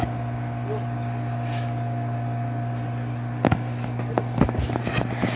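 A steady low hum runs under the whole stretch. From about three and a half seconds in come scattered short clicks and rustles of hands handling the blanket and the phone close to the microphone.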